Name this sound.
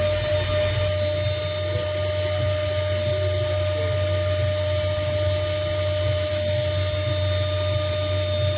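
rotary tool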